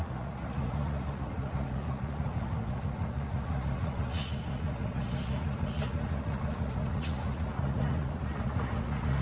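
Cummins L10 inline-six diesel running steadily through 6-inch straight-pipe stacks as the truck drives, a deep even exhaust note. A few short hisses come through about halfway in.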